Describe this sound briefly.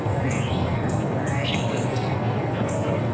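A mixed flock of golden-crowned kinglets and yellow-rumped warblers calling: many high, thin chips and short notes, with quick upward-sliding notes now and then. Steady outdoor background noise runs underneath.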